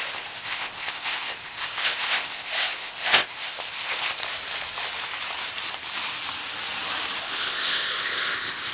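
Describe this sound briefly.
Gravel poured out of a bag onto the ground.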